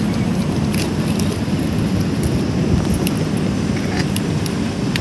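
Wood fire in a brick chulha crackling, with scattered sharp pops over a steady low background noise.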